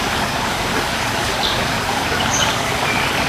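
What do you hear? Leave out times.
Shallow stream flowing steadily over rocks, with scattered short bird chirps. A few sharp knocks cut through.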